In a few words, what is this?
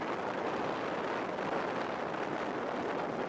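wind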